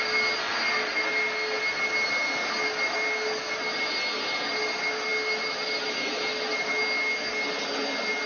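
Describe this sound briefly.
Oreck XL upright vacuum cleaner running on carpet: a steady motor whine over a hiss of rushing air, swelling a little as the vacuum is pushed back and forth.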